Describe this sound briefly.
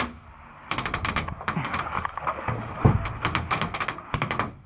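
Airsoft guns firing on full auto: repeated bursts of rapid sharp cracks with short gaps between them.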